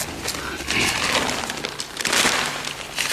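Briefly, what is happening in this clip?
A plastic silo cover being cut and pulled by hand.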